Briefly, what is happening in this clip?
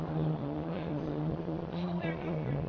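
Strong wind rushing over an action camera's microphone in tandem paraglider flight, with a steady low drone running through it.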